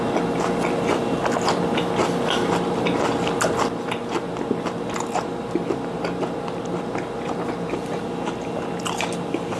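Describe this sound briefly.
Close chewing of a mouthful of vinegar-cured mackerel (shime saba) on raw onion with sliced green onion, the crisp onion crunching in quick, irregular crunches.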